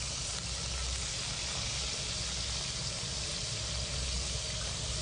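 Chili paste sizzling in hot oil in a wok, a loud steady hiss that begins as it hits the oil, with a low rumble underneath.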